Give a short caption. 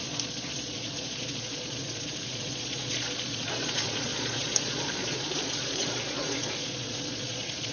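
Pork sausage patties sizzling steadily in a frying pan.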